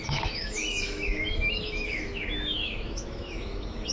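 Tangará garganta negra (euphonias) calling: a quick, busy run of short, high, down-slurred chirps. These are the agitated calls of a male and female with their fledgling close by.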